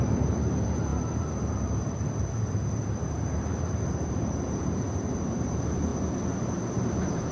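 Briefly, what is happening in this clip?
Steady insect chorus: a constant high-pitched drone holding one note throughout, over a low background rumble.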